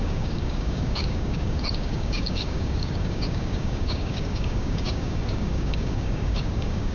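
A hedgehog eating from a food dish: irregular small chewing clicks, a few a second, over a steady low hiss.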